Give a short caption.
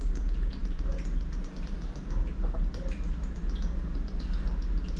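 A person gulping down water, swallow after swallow, heard as a run of small wet clicks over a steady low hum.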